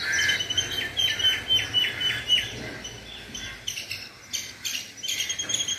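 Birds calling: a repeated call, each a held high note that drops sharply at its end, about two a second, followed by a few sharp clicks and one more call. The sound stops abruptly a little over five and a half seconds in.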